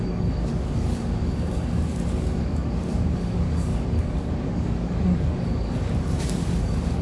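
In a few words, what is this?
room noise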